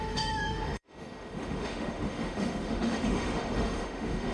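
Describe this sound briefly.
Train running on rails, dubbed onto a Lego train scene.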